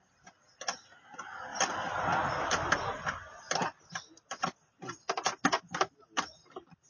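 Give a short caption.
Hand wrench working bolts in a van's engine bay: irregular metallic clicks and taps of the tool on the fittings.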